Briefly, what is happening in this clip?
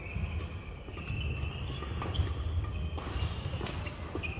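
Badminton rally in a sports hall: many short, high shoe squeaks on the court floor, sharp racket-on-shuttlecock hits, and the low thuds of footwork.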